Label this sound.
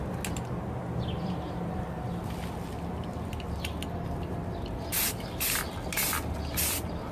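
spray can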